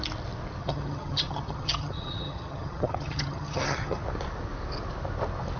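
Close-miked chewing, with sharp wet mouth clicks and smacks, as a man eats a handful of rice by hand, over a steady low hum.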